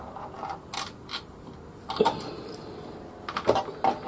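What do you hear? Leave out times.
Irregular light clicks, taps and scrapes of a tool and fingers working the CIA chip out of its socket on an Amiga A500 motherboard without a proper extraction tool, some clicks coming in quick clusters.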